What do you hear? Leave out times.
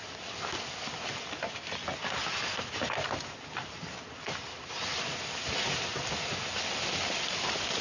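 Irregular sharp knocks and clicks, a few of them loud.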